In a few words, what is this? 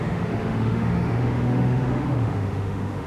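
machine hum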